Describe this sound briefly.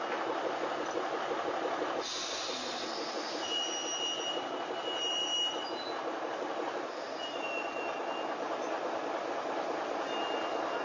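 Crane's engine running steadily, heard from inside the crane cab.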